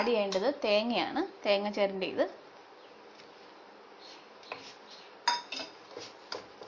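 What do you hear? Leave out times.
A wooden spatula scraping and knocking against a nonstick frying pan as an egg and coconut mixture is stirred, in irregular runs of clicks and scrapes.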